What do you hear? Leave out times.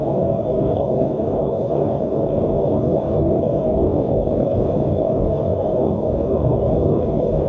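Steady drone inside a truck's cab cruising at highway speed: engine and road noise with a few constant hums through it, unchanging throughout.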